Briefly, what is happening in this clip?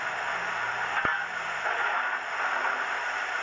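Hornby HM7000 sound decoder playing the W1 steam locomotive sound file through the model's small speaker, with the engine standing: a steady hiss of steam broken by a few sharp clanks.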